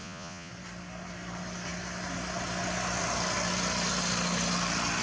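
A passing engine, growing steadily louder to a peak about four seconds in, then starting to fade.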